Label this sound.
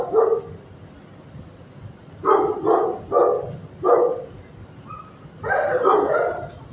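dog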